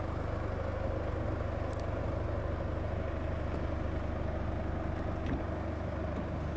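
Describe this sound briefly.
Four-cylinder diesel engine of an Infiniti Q50 2.2d idling steadily, a low, even hum with a few faint clicks.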